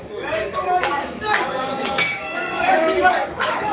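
Boxing ring bell ringing out once about halfway through, over crowd chatter: the signal that starts the round. A couple of sharp knocks come just before it.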